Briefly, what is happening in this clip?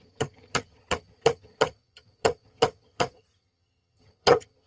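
Steel nails being driven into a wooden beam with the back of an axe head.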